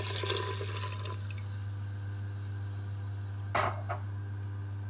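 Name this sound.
water pouring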